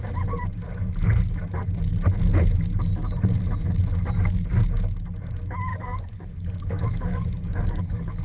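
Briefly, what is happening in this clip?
Wind buffeting the microphone of a camera mounted on a Laser dinghy under sail, a heavy steady rumble, with brief splashes and slaps of choppy water against the hull scattered throughout.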